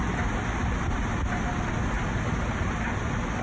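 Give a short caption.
Heavy rain falling steadily on trees and foliage, with scattered sharper taps of single drops.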